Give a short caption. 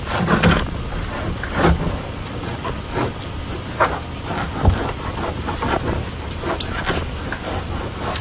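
Fillet knife working along a small mullet's backbone.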